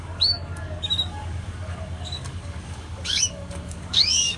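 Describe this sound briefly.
Small caged finches calling: short, sharp chirps.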